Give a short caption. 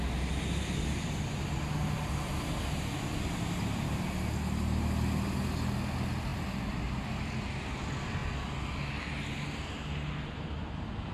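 Road traffic with heavy diesel trucks and cars passing, the trucks' engines making a loud low rumble for the first part. After a sudden cut, quieter traffic with tyres hissing on wet pavement.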